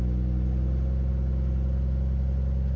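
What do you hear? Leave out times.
Jeep Cherokee XJ engine pulling at low revs as the rig crawls up a rock ledge.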